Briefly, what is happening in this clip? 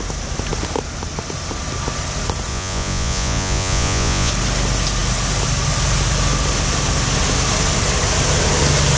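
Diesel engines of parked buses and trucks idling.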